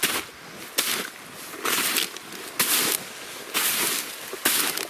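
Footsteps crunching through fresh snow, about one step a second.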